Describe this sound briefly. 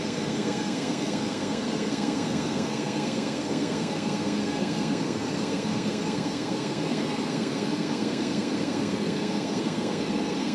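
Cabin noise of a Boeing 737 airliner on descent toward landing: a steady rush of turbofan engine and airflow noise, with a few faint, unchanging whining tones over it.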